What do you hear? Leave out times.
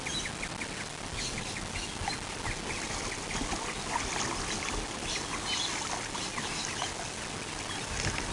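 Double-bladed paddle dipping and splashing as a surf ski is paddled across pond water, with birds chirping around it.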